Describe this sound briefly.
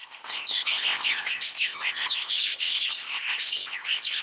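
A flock of budgerigars and other small parrots calling without a break, a dense high-pitched chatter.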